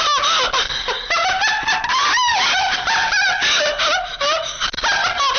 WARNING: THIS AUDIO IS VERY LOUD.
“Perfect” laugh for horror games!